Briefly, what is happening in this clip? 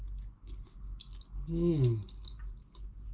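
Close-up chewing of a bite of toasted bread with raw honeycomb.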